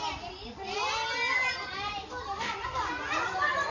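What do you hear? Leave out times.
Many schoolchildren chattering and calling out at once, a steady hubbub of overlapping young voices.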